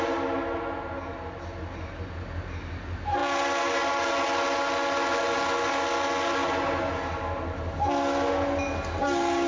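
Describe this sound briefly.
Air horn of an EMD SD40-2 diesel locomotive sounding the grade-crossing signal, long, long, short, long, a chord of several notes over the low rumble of its diesel engine.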